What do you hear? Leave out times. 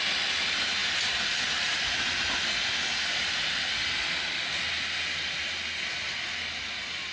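Farm tractor's diesel engine running steadily under load while it drags a leveler blade through loose soil, with a steady hiss over the engine note.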